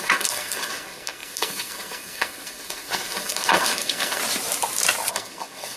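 Thin Duck brand plastic window-insulation film crinkling and rustling as a hand presses and smooths it onto double-sided tape around the window frame. The rustle is irregular, with a few sharper crackles, the loudest shortly after the start.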